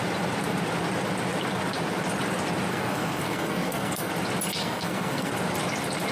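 Whole spices and shahjeera frying in hot oil in a kadai: a steady sizzling hiss, with a couple of small pops about four seconds in.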